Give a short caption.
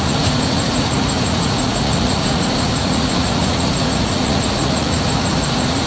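Steady outdoor background of insects calling in continuous high tones, one of them a fast pulsing trill, over a low steady hum.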